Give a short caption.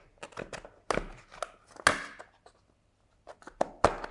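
A small cardboard product box handled and opened by hand: irregular scrapes, taps and crunching of the cardboard flaps.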